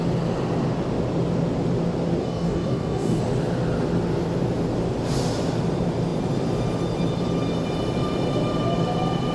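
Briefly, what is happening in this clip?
Keio electric train at an underground platform, humming steadily while standing.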